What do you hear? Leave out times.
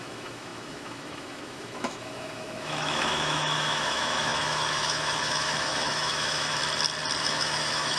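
Milling machine with a Niagara end mill cutting into a metal workpiece. The spindle hums steadily.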